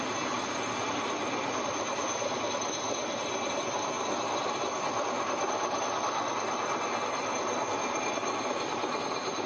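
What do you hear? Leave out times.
Sikorsky S-64 Skycrane helicopter hovering with a load: a steady, loud rush of rotor and turbine noise with a thin high whine, holding level throughout.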